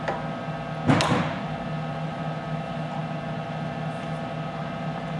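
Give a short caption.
Hughes Model 250B resistance welding power supply humming steadily with several fixed tones. Over the hum come sharp clicks and snaps from the hand-held weld head as spot welds are fired on fine wire.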